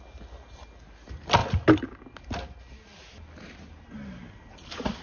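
Scrap iron from magnet fishing, a metal bar just pulled from the water, being set down: a quick cluster of hard knocks about one and a half seconds in, another knock about a second later, and a single thud near the end.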